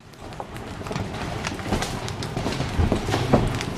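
Large hailstones falling and hitting the ground and pavement in many irregular sharp hits over a steady hiss, fading in over the first second or so.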